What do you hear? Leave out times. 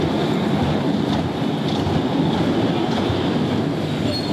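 Pole-fed electric bumper cars running across the rink floor: a steady rumbling with scattered clicks and knocks.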